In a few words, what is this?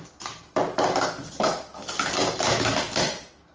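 stacking cups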